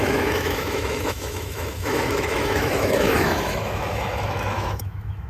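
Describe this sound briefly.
Oxy-acetylene torch flame burning with a steady hiss while brazing a copper refrigerant line.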